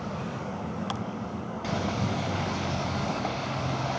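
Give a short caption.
Electric tram running along its track: a steady rumble of wheels on rail with a low motor hum and a few sharp clicks.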